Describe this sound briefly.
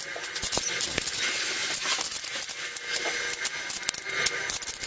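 Irregular light clicks and taps of hand work on parts.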